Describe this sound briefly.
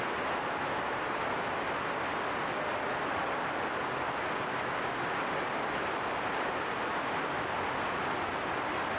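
Loud, steady rush of water from the jets of an indoor sheet-wave surf simulator (FlowRider), pouring up and over the ride surface.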